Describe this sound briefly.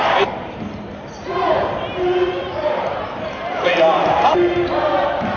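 Live basketball game sound in an arena: the ball bouncing on the hardwood court.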